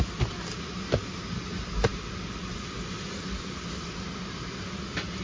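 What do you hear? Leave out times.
Steady hum of the Boeing 737-700's cabin air.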